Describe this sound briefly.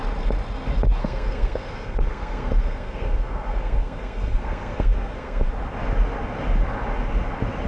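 Wind rumbling over an action camera's microphone while a horse is ridden across grass, with a scatter of sharp, irregular knocks from the horse's stride and tack.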